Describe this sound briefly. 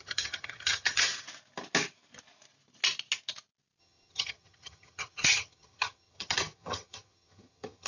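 Irregular clicks, taps and knocks of hard plastic telephone parts (casing, loose keypad keys and a circuit board) being handled and set down on a table.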